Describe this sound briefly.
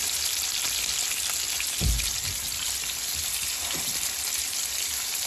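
Trout fillets frying in hot oil in a frying pan: a steady sizzle.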